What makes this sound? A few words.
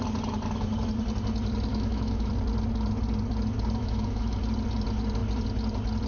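car engine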